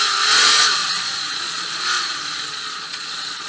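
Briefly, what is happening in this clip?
Chevy trophy truck's V8 race engine heard from inside the cab at racing speed, loud and running hard. Long full-throttle pulls alternate with stretches where the revs fall and rise again, as the driver lifts and gets back on the throttle through corners.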